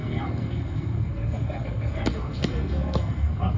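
Badminton rackets striking a shuttlecock: three sharp hits in quick succession in the second half, over a steady low rumble and faint distant voices.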